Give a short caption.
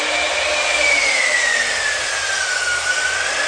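A power tool motor starts suddenly and runs steadily, its whine sagging slowly in pitch and coming back up, as if under changing load. A brief faint knock comes just before it.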